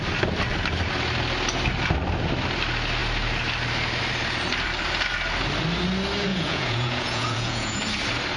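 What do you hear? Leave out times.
Diesel engine of a Peterbilt 320 garbage truck running with a steady hum while the McNeilus Autoreach hydraulic arm grabs a curbside cart, lifts it and dumps it into the hopper, with clatter and knocks from the cart and load.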